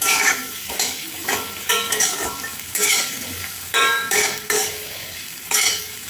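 Metal spatula scraping and stirring fried eggs and potatoes in a thick spice masala in a metal kadai, about a dozen irregular scrapes with a ring of the pan, over a light sizzle of oil: the masala being sautéed (kosha) for an egg curry.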